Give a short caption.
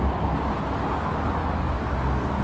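Road traffic on a city street.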